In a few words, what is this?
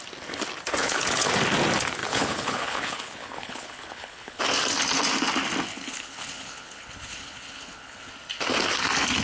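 bicycle tyres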